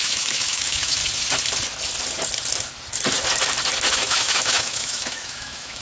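Wet laundry being scrubbed, squeezed and splashed by hand in a concrete washtub, a watery rubbing noise that breaks briefly about two and a half seconds in and eases off about four and a half seconds in.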